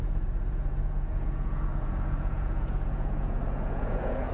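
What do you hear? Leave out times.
A lorry's diesel engine idling steadily, heard from inside the cab.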